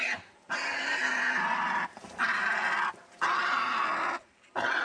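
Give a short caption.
Small wild pig squealing loudly while held down by a hunter after being caught.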